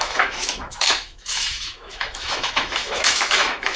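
Paper rustling as pages are handled and turned close to a table microphone, with a sharp crackle about a second in and another just after three seconds.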